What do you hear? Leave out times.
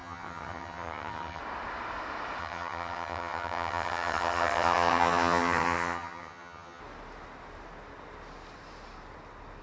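Motor vehicle engine and traffic noise: a steady low rumble.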